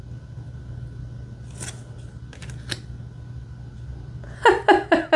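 Tarot cards handled with a few soft clicks as one card is moved off the front of the deck, over a faint low hum. Near the end comes a loud run of about six quick pitched pulses, a woman's short laugh.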